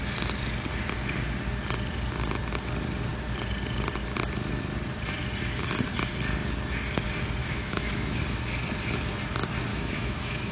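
Domestic cat purring, a steady low rumble.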